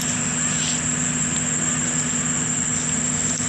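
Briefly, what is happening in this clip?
Steady high-pitched chirring of insects, likely crickets, in grass.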